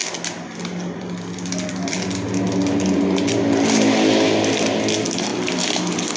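Small plastic gummy-candy wrapper crinkling and crackling as fingers pick and tear it open, over the hum of a passing motor vehicle engine that swells to its loudest about halfway through and then eases off.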